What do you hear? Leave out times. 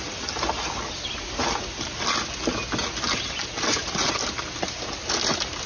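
Irregular clicks, knocks and rustles of items being shifted about while rummaging through a storage bin.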